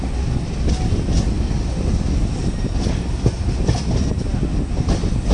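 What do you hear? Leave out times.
Passenger train running on the rails, heard from an open coach door, with a steady rumble and wheel clatter as it pulls away.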